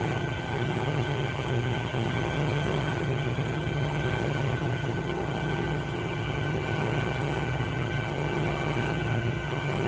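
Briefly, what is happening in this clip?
Scag Cheetah 52-inch zero-turn mower running steadily while mowing: a loud, deep engine drone with a slow throb and a thin steady high whine over it.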